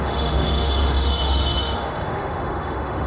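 Low steady background rumble that swells slightly in the middle, with a faint high steady whine lasting about two seconds from about half a second in.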